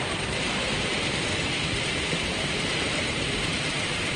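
Model train running along the layout track: a steady mechanical whirr and rattle from its motor and wheels, over an even background hiss of a busy hall.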